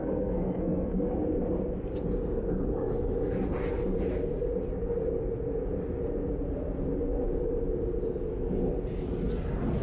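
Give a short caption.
Beijing Subway Line 15 train running between stations, heard from inside the car.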